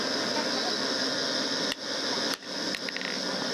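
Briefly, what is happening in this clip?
Hand hammer striking a red-hot steel hoe blade on an anvil.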